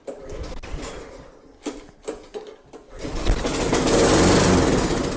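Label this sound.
lawn mower engine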